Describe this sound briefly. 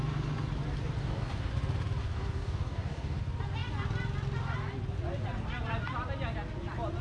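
Small motorbike and scooter engines running as they pass close by in street traffic, a steady low rumble.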